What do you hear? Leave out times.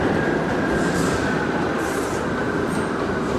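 New York City subway trains running through an underground station.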